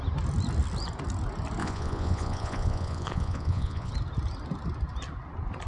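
BMX bike's freewheel hub ticking as the rider coasts, with the bike's rattle over a steady low rumble. A few faint short high chirps come and go.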